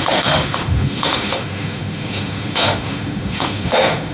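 Hand mixing and kneading crumbly flour dough in a stainless steel bowl: scattered scrapes and knocks of the hand and dough against the steel, the sharpest about three seconds and four seconds in.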